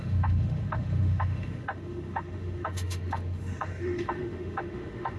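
A semi truck's flasher clicking in the cab at an even pace of about two clicks a second, over the low hum of the idling diesel engine.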